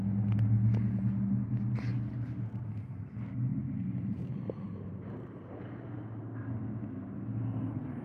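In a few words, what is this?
engine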